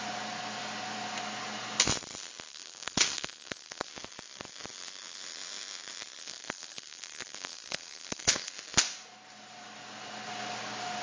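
MIG welder arc on zinc-coated galvanized 14-gauge sheet steel, .030 ER70S-6 wire under C-25 gas. The arc strikes with a loud crack about two seconds in and runs for about seven seconds as an irregular spattery crackle with sharp pops, then stops with two loud pops. A shop fan hums steadily before and after the weld.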